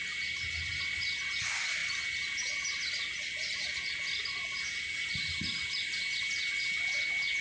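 Small birds chirping over and over over a steady high-pitched whine, with a brief rush of noise about one and a half seconds in.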